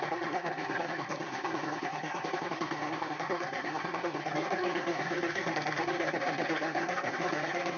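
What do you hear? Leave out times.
Treadle-driven wooden fret saw cutting brass plate.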